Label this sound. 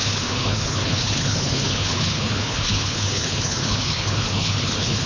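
spray gun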